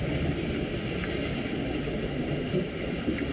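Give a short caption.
Muffled underwater noise heard through a camera's waterproof housing: a steady low rush and rumble with occasional bubbling from the scuba divers' exhaled air.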